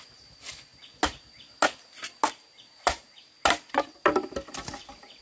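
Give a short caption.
Repeated sharp chopping strikes of a blade into wood.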